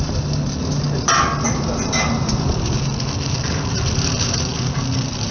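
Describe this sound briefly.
Steady low rumble of wind on the microphone.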